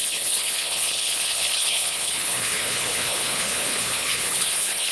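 Vibratory polishing machine (a 'pipoqueira') running with a load of wooden balls churning inside: a steady hiss-like rush over a low motor hum. It is the first smoothing stage, before wax is added.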